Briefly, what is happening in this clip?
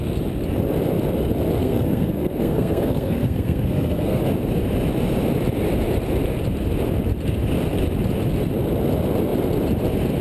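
Wind rushing over the microphone of a camera on a mountain bike riding a dirt trail, with tyres rolling over rocky ground and small clicks and rattles from the bike.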